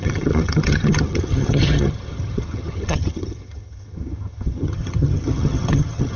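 Shotgun fired at ducks: a sharp report about two and a half seconds in and another loud report about three seconds later, amid rustling of brush and gear as the hunter swings on the bird.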